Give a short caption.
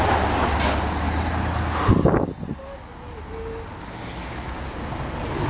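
Cars driving past on a street: engine hum and tyre noise that swell and fade.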